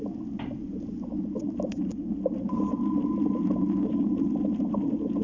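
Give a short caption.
Aquarium water and filter running: a steady low rush with many small irregular ticks and pattering.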